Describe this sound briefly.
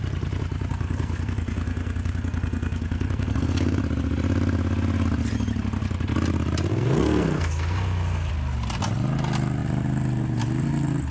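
Side-by-side UTV engine revving with a wandering pitch.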